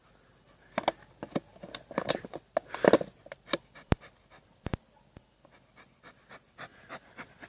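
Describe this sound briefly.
A dog crunching an empty plastic 7up bottle in its teeth: sharp crackling bursts of the plastic, with the dog panting.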